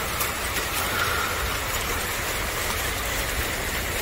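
Steady rain falling, heard as an even hiss with scattered faint ticks of drops landing.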